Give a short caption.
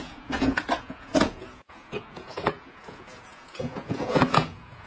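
Hard plastic kitchen gadgets being handled.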